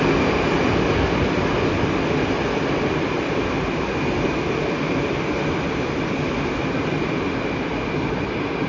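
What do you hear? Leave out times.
Moscow Metro train pulling into the station.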